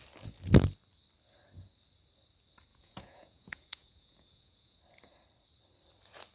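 Night insects singing in a steady high trill, with a heavy thump about half a second in, a few sharp clicks, and rustling footsteps near the end.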